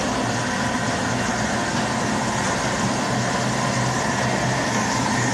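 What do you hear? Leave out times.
Steady drone of boiler-room machinery running: the boilers' burner blowers and motors, with a constant hum under a broad roar.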